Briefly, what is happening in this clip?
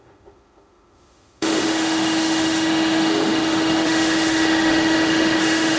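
Metal lathe running steadily with a small steel rod spinning in its chuck, a hand file scraping against the turning metal.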